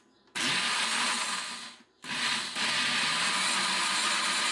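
Countertop electric blender beating a liquid cake batter of eggs, oil and sugar: it is switched on about half a second in, stops briefly around two seconds in, then runs again.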